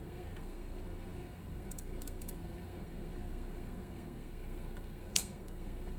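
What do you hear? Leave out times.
A few light clicks at a computer, scattered singly and in a quick pair.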